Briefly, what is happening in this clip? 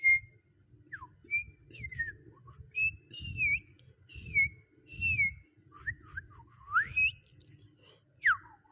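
Clear whistling.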